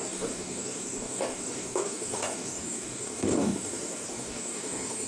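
Kitchen dishes and utensils clinking and clattering: several light clinks, then a louder knock about three and a half seconds in, over a steady hiss.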